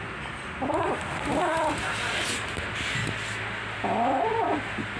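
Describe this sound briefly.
Two young kittens squaring off in play-fighting, giving a series of short, wavering yowls, about seven in all.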